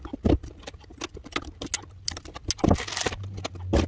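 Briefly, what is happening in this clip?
Hands working copper wires and pliers in a steel electrical junction box: scattered sharp clicks and taps of metal on metal.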